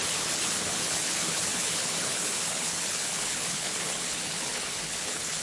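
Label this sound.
water hissing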